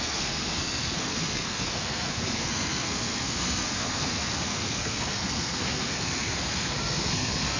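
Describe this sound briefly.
South Fork Stillaguamish River in record flood, brown whitewater surging through a rocky gorge and rushing steadily and loudly.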